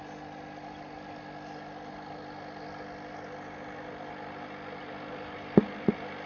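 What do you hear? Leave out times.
Steady mechanical hum holding several fixed pitches, from a small electric machine running near the prawn tank.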